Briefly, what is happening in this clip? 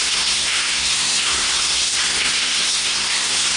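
Steady hiss of rainwater leaking through the roof into the building and running and dripping down the stairwell.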